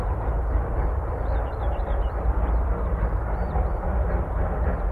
Steinbach-Grosspertholz Bruderndorf - freight train with OEBB 399 steam locomotive (Uher Report, 1981)